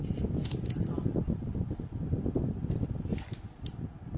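Several sharp plastic clicks and taps as the end of an e-bike lithium battery pack is pried open with a screwdriver, over a steady low background noise.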